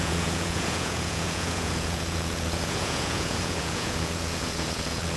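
Handheld power tool running continuously while cleaning buildup off a concrete pump piston cup: a steady hiss over a low, even hum.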